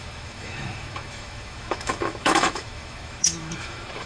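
A few scattered knocks and clinks of tools and small metal parts being handled, the sharpest a brief metallic ping.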